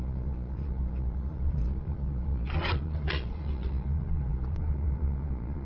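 Steady low room rumble. About two and a half and three seconds in come two short scraping rasps, which are the smartphone being handled on the wooden table as the charging cable goes in.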